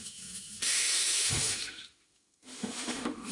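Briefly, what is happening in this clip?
Kitchen tap water pouring into a stainless steel sink and onto a perforated metal drain strainer basket, running in two steady stretches. Between them come a few sharp metal knocks and clinks as the strainer basket is set into the drain.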